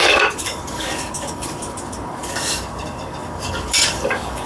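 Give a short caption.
Sharp metallic clinks of steel on an anvil, spaced irregularly, as a half-inch square bar with a steel plate through its slot is set down and tapped with a hammer, cold.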